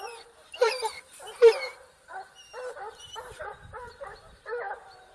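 A pack of Porcelaine hounds and a beagle baying in chorus while working a wild boar: many short, overlapping bays, loudest about a half and one and a half seconds in.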